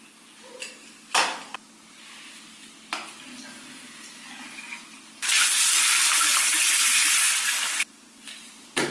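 Bathroom sink tap turned on and running for about two and a half seconds, starting near the middle and cut off abruptly. A few short knocks of small objects set down on the marble counter come before and after.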